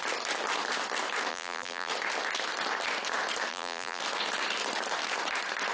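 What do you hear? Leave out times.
Theatre audience applauding with dense, steady clapping.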